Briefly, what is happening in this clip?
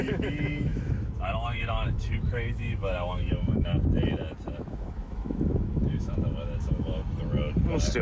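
Jeep Grand Cherokee Trackhawk's supercharged V8 under a hard pull, heard from inside the cabin.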